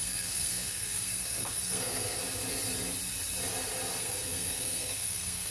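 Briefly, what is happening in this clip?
A 0 gauge model steam locomotive running slowly tender-first along the track.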